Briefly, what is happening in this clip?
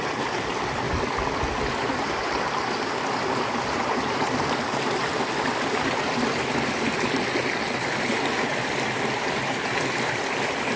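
Small mountain stream running, a steady rush of water that grows gradually louder.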